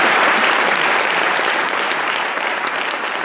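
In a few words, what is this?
audience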